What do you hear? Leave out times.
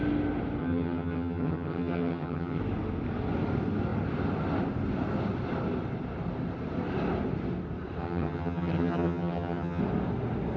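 Airbus A330-300 freighter's twin turbofan jet engines at takeoff-climb thrust as it climbs out: a steady jet noise that swells and dips slightly in loudness, with a few faint steady tones in it.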